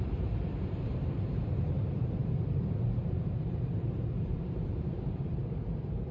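Automatic tunnel car wash machinery running, heard from inside the car: a loud, steady rumble and rush of brushes, water spray and blowers.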